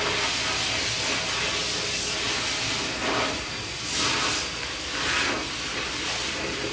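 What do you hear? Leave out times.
Steady hissing noise, with a few short light clicks.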